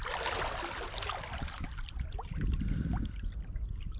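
Water splashing and trickling as a kayak paddles across a lake, with a few small drips plinking, over a steady low rumble of wind on the microphone.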